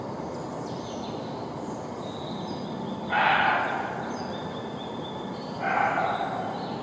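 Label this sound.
animal call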